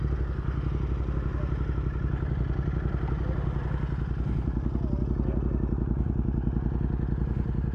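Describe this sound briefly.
Royal Enfield Continental GT 650 parallel-twin engine running steadily with an even, rapid exhaust pulse, while the bike is smoking more than it should.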